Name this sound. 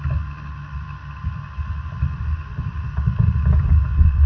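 race car engine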